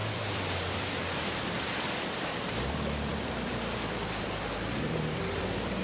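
Off-road SUV driving through a shallow rocky river: water splashing and rushing around the tyres over the steady noise of the stream, with its engine running underneath. The engine grows louder and deeper about two and a half seconds in as the vehicle comes past close by.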